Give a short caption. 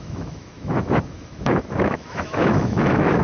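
Wind buffeting the microphone: an uneven rushing noise that swells and drops in gusts.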